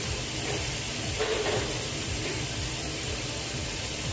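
Chopped onion sizzling in olive oil in a stainless steel stockpot, a steady hiss.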